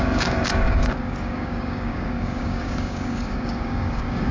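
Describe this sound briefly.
Two-stroke Stihl chainsaw cutting through a thick wooden 8x12 beam.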